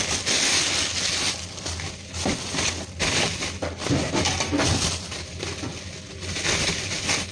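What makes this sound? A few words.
plastic bag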